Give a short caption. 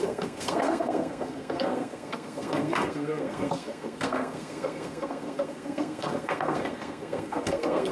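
Foosball table in play: irregular sharp knocks as the hard ball is struck by the men and hits the table, with the rods clacking, over background chatter.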